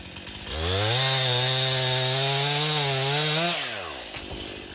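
Stihl MS 261 C-M two-stroke chainsaw idling, then throttled up sharply about a second in and held at a steady high whine for about three seconds while cutting through a small snow-bent birch trunk. It is released near the end and falls back to idle.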